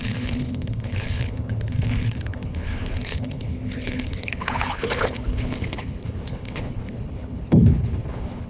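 Spinning reel being cranked as a hooked bluegill is reeled in, a fast run of fine clicks with a thin high whir, then a few irregular knocks and a brief louder thump about seven seconds in.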